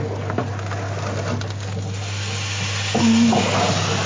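A hot baked-vegetable tagine sizzling as it is drawn out of the oven, the hiss swelling about halfway through. A sharp clank about half a second in and a brief vocal sound about three seconds in.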